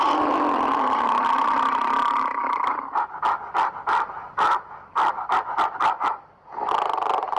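Gorilla calling loudly: one long call of about two and a half seconds, then a string of short sharp sounds at roughly two a second, then another long call starting near the end.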